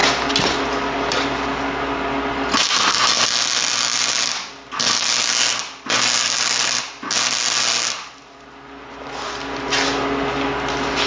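Flux-core wire-feed welder's arc running in four short bursts, about 1 to 2 seconds each, between about 2.6 and 8 seconds in, as tack welds join the ends of a wheelbarrow wheel rim. Flux-core wire spatters badly. A steady hum sounds before and after the welding.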